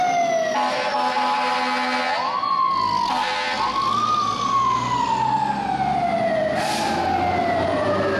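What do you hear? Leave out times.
Fire apparatus sirens wailing, their pitch rising quickly and falling slowly again and again, with more than one siren overlapping. Air horn blasts cut in among them.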